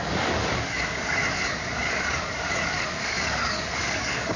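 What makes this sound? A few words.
train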